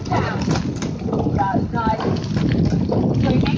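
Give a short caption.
Wind and motion rumbling on a moving phone microphone, with irregular rattling knocks and faint, indistinct voices over it.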